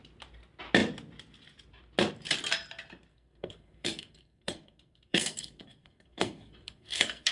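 A rusty, dull hatchet splitting kindling off a block of wood: about ten sharp cracking knocks, roughly one a second, some in quick pairs, as thin sticks split and peel off cleanly.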